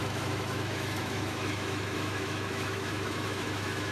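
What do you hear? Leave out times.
Round stainless-steel vibratory flour sifter running, its motor and shaking sieve giving a steady low hum.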